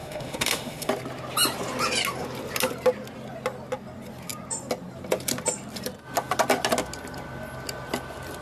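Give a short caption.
Irregular clicks, taps and light knocks of small parts of a cassette player mechanism being handled, with a few short squeaks.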